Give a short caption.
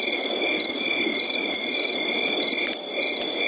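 Insects chirping, cricket-like: a steady high trill with chirps repeating in a regular rhythm, over an even lower hiss.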